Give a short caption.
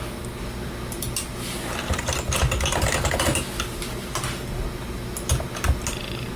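Typing on a computer keyboard to enter a password: scattered keystrokes.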